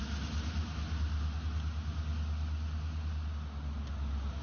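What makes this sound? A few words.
train horn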